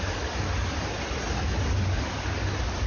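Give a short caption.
Heavy rain falling steadily, a constant even hiss, with a low rumble underneath.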